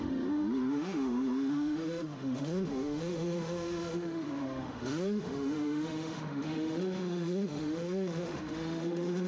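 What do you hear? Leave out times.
Two-stroke Honda CR motocross bike engine revving hard under a rider, its pitch climbing and falling repeatedly as the throttle is worked.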